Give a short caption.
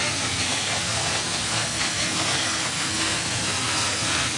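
Hypertherm-powered CNC plasma torch cutting steel sheet: the plasma arc and its air jet give a steady, unbroken hiss.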